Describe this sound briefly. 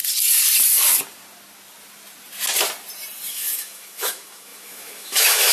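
Cast-iron Stuart S50 soleplate casting rubbed back and forth on emery paper over a surface plate in fast, even strokes, lapping its base flat to find and take down high spots.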